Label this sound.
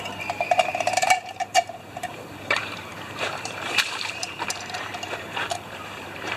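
water splashing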